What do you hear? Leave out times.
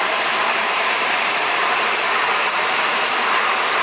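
N700-series Shinkansen bullet trains passing on the through tracks, a loud rush of air and wheel noise with no horn.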